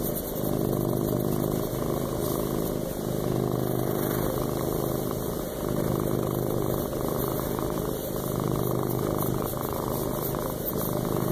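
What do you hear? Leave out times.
Tabby cat purring steadily as it is scratched under the chin and on the head, a contented purr.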